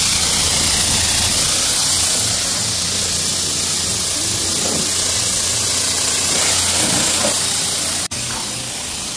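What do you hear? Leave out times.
High-pressure car wash wand spraying water onto a car, a steady hiss over the low, even hum of the wash's pump motor.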